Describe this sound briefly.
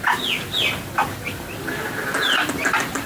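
Chicks peeping from beside a foraging hen.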